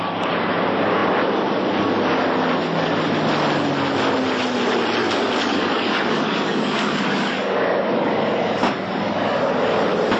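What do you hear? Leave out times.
Four Pratt & Whitney R-1830 Twin Wasp radial engines of a B-24 Liberator bomber droning loudly in a low flypast. The engine pitch slides down several times as the plane passes.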